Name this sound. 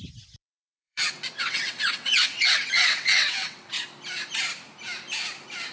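macaw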